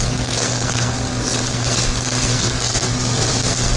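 Plastic packaging crinkling and rustling in irregular bursts as a garment in a clear plastic bag is handled and pulled out, over a steady low hum.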